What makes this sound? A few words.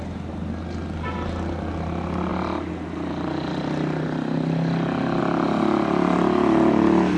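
vehicle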